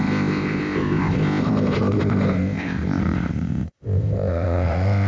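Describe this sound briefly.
Dirt bike engine revving hard, its pitch rising and falling over and over.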